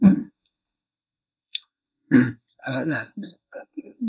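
A man's short, low, throaty vocal sound, then a pause with one faint click, then a few seconds of halting voice sounds.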